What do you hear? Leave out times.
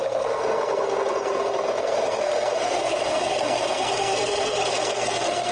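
Drill press driving a 3/8-inch solid carbide bit through hardened 440C stainless steel (58–62 HRC), a steady motor hum under a wavering grinding cutting sound.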